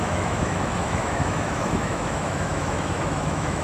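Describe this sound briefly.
Wind blowing across the microphone: a steady, low rumbling noise with a thin, steady high whine above it.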